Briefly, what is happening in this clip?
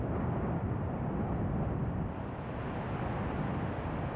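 Lava fountain of the Fagradalsfjall fissure eruption: a loud, steady, deep rushing rumble of lava and gas jetting from the vent. Its tone shifts abruptly a few times.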